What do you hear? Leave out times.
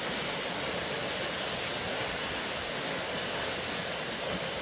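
Muddy flash-flood water pouring over a canyon cliff as a temporary waterfall: a steady, even rushing.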